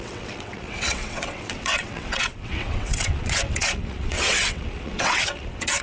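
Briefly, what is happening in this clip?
Steel mason's trowel scraping wet mortar against stone as a cut stone is bedded into a wall, with stone rubbing and knocking into its mortar joint.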